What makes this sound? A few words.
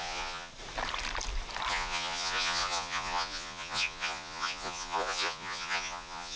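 water splashing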